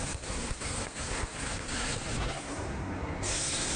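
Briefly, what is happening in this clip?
Fiber laser cutting machine cutting sheet steel: a steady hiss broken by rapid, regular clicks, with a faint steady hum underneath.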